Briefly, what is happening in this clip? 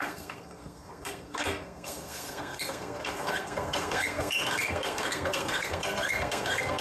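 A few sharp metal clinks.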